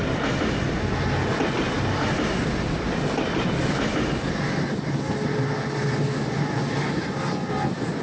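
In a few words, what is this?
train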